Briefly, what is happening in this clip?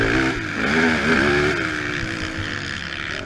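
Honda TRX450R quad's single-cylinder four-stroke engine revving up and falling back again and again as it is raced hard, with wind noise on the rider-mounted microphone.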